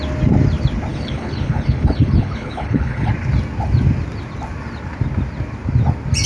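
Chickens clucking, over a run of quick, high, falling chirps about three a second and an uneven low rumble; a short hiss near the end.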